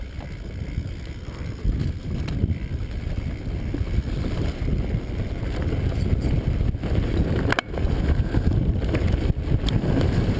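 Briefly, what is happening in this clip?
Mountain bike descending a dirt singletrack: continuous tyre rumble and rattling of the bike, heard from a handlebar-mounted camera with wind buffeting the microphone.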